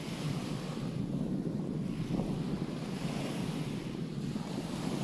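Small Baltic Sea waves washing onto a sandy beach, a fresh hiss of surf every second or two, over a steady low rumble of wind buffeting the microphone.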